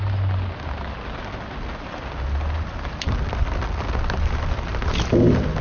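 Rain falling steadily, an even hiss of many small drop ticks, with a sharp click about three seconds in and a louder thump near the end.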